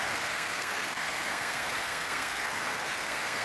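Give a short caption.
Heavy rain pouring down steadily: a dense, even hiss that holds without a break.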